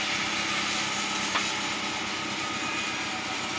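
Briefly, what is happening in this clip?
Bandsaw sawmill running steadily as its blade cuts through a slab of hard acacia wood.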